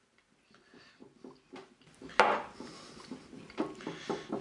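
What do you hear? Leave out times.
Silicone whisk beating a vinaigrette in a small glass bowl.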